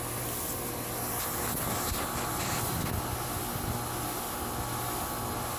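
Crompton Greaves High Breeze ceiling fan running normally: a steady motor hum with the rush of air off its blades. A few faint knocks come about two to three seconds in.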